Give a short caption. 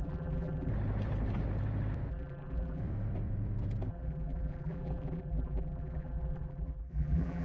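Compact excavator's diesel engine running steadily while its log grapple handles logs.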